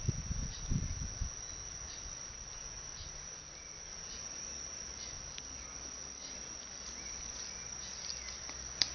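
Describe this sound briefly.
Insects chirring in one steady, unbroken high-pitched tone.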